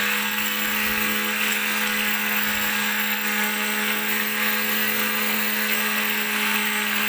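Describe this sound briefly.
Table saw ripping teak into thin strips: the motor's hum sags in pitch again and again as the blade bites into the wood.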